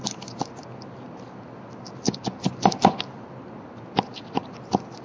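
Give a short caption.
Boning knife working the loin free from a venison saddle's spine and ribs on a wooden board: irregular clicks, taps and scrapes as the blade meets bone and board.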